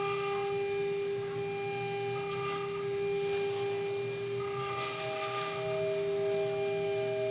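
CNC router spindle running with a steady whine while a fine engraving bit cuts lettering into a brass plate. A scratchy cutting hiss grows louder from about three and a half seconds in, and a second, higher tone joins about a second later.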